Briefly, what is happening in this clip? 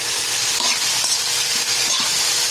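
Sliced bitter gourd sizzling in hot oil in a wok as a metal spatula stirs it.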